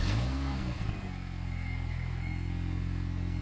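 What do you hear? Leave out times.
Car engine running.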